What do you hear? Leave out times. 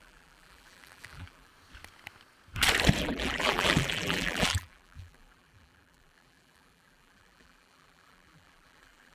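Whitewater rapid heard from a kayaker's body-mounted camera: a faint steady river rush, broken by water splashing over the kayak and camera.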